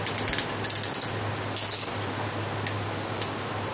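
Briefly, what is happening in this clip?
Yoshikawa CY3000 baitfeeder spinning reel clicking and ratcheting as it is worked by hand: a few single clicks.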